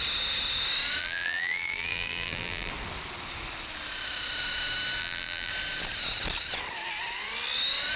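Traxxas E-Revo RC truck's Hobbywing 2200kv sensored brushless motor and geartrain whining, heard from a camera mounted on the truck, with road and wind rumble underneath. The whine rises in pitch as the truck speeds up about one and a half seconds in, holds steady, drops, then climbs again near the end. A short knock comes about six and a half seconds in.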